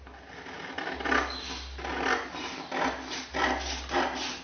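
Scissors cutting along the edge of a paper sheet: a run of short, crisp snips, about two or three a second, starting faint and growing louder after the first second.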